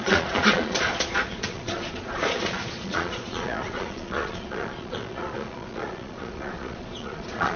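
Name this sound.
dog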